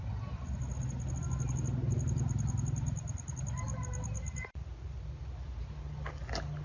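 Outdoor background sound: a rapid, high-pitched insect trill of about ten pulses a second over a steady low rumble, breaking off about four and a half seconds in, followed by a few faint clicks.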